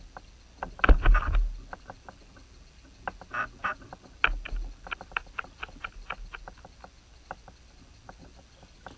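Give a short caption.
Knocks and clicks from a plastic fishing kayak and the angler's rod and reel as he casts and fishes.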